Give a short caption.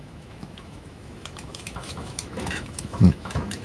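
Kitten licking a squeeze-pack cat treat held in a hand.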